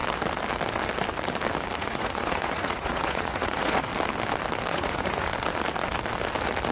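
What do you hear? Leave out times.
Steady rain falling, an even hiss made of many small drop ticks.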